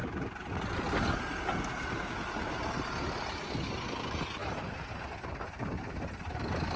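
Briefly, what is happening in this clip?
Diesel farm tractors running: a Mahindra 605 DI-i Arjun Novo working its front loader, alongside a Massey Ferguson 7250 DI. The engine noise is steady.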